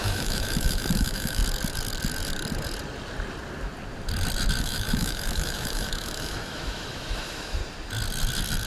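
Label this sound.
fishing reel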